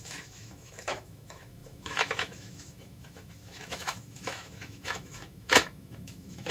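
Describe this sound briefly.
Plastic housing of a VW Squareback fresh air blower box handled and fitted together by hand.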